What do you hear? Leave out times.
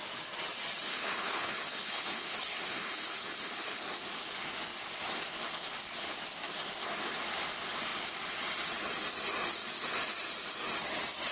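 Oxy-acetylene torch flame hissing steadily as it heats metal in a gravity ingot mold.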